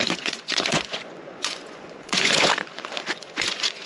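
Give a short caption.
Dry dead branches and twigs being handled and broken up on a pile: irregular brittle crackling with many sharp snaps.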